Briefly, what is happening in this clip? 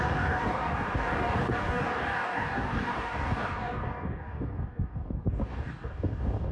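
Two-stroke snowmobile engines revving hard.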